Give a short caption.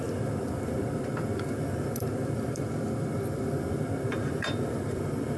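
Steady drone of running shop machinery, with about five light, sharp metal clinks of steel dies and kiss blocks being fitted onto a forging press.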